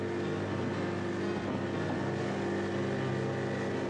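An engine running steadily at a constant speed, with an even, unchanging drone.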